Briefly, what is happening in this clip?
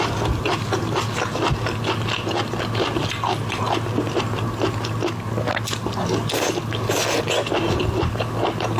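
Close-miked chewing and biting of marinated raw seafood: a dense, continuous run of small wet clicks and crunches, with several louder bites spaced through. A faint steady low hum lies beneath.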